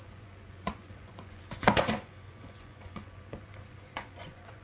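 Cardboard smartphone retail box handled and its lid lifted off by hand: a few sharp clicks and taps, with a loud burst of crackling about two seconds in.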